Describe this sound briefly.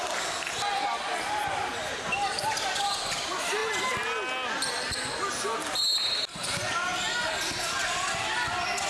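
Basketball game sound echoing in a gymnasium: a ball bouncing on the hardwood court amid players' and spectators' voices, with a few short high squeals through it.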